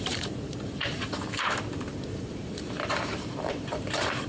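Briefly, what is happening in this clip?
A hardcover picture book being handled and opened: several short rustles and taps from its cover and paper pages.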